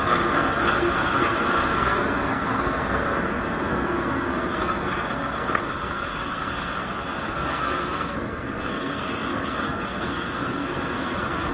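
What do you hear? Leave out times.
Riding on a 1994 BMW F650: wind rushing over the microphone.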